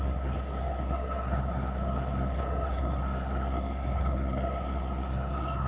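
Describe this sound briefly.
A sailboat's engine running at a steady speed: a constant low drone with a thin steady tone above it.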